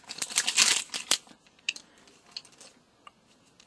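A small clear plastic bag crinkling as it is handled, for about the first second and a half, then a few faint clicks.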